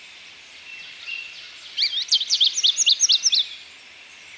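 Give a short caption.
European goldfinch singing.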